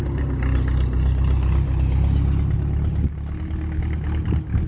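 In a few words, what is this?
tractor engine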